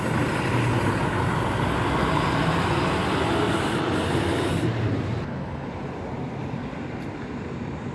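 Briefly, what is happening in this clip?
Street traffic: a heavy vehicle's engine running and passing.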